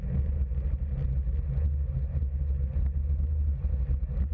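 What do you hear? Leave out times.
Wind buffeting the microphone of a camera on a road bicycle coasting at about 40 km/h, mixed with tyre noise on coarse tarmac: a loud, steady low rumble.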